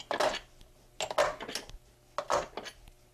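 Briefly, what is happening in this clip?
Loaded .416 Barrett brass cartridges clinking against each other and a metal loading block as they are picked up and set down: about a dozen sharp, irregular metallic clinks, some ringing briefly.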